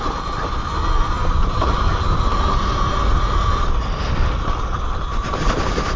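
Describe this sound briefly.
Electric dirt bike (Talaria Sting R MX4) ridden over a rough dirt track: a steady high motor whine over low wind and tyre rumble, with scattered knocks and rattles from the bumps.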